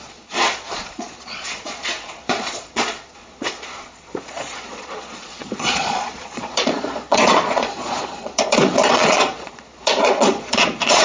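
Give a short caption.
Screws holding the rear seat base being backed out with a tool.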